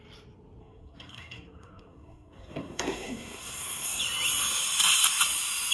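A few faint instrument clicks, then from about three seconds in a dental surgical suction aspirator hissing in the patient's mouth, a loud, high, even hiss that builds for a second or two and holds.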